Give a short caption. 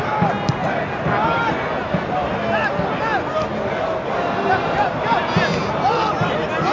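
Field-level soccer stadium ambience: a steady bed of crowd chatter and scattered shouts from voices on and around the pitch.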